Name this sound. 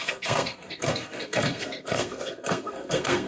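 scissors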